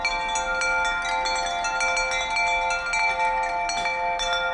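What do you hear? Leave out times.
Wind chimes ringing: many metal chimes struck again and again, their clear, overlapping tones ringing on. The ringing starts a moment in, out of silence.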